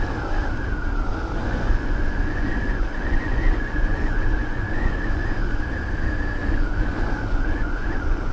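Motorcycle engine running at a steady cruise, heard from the rider's seat with heavy wind rumble on the camera microphone. The engine note holds steady and eases off slightly near the end.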